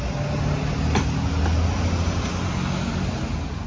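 Low, steady hum of a motor vehicle's engine, swelling a little in the middle, with one sharp knock about a second in.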